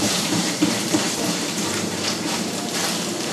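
Hot oil sizzling steadily with small crackles in a frying pan as a grated-potato pancake fries.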